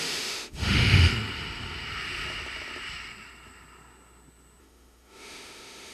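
A man breathing close to a microphone. A breath drawn in runs into a loud, sighing breath out about a second in, which fades over the next two seconds, and a quieter breath follows near the end.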